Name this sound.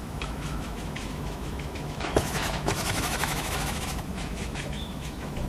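paintbrush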